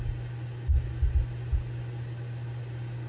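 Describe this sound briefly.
Steady low hum.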